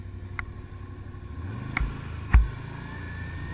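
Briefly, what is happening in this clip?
ATV engine running under changing throttle, its note rising and falling, with sharp knocks and rattles as the machine jolts over bumps in the trail.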